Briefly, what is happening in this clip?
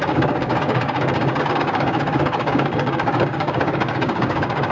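Washing machine on fire while running: a steady motor-like running sound with the dense crackle and hiss of the flames, with no break.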